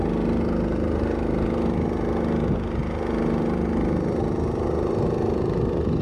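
Boat's outboard engine running steadily, with a brief small dip in loudness about two and a half seconds in.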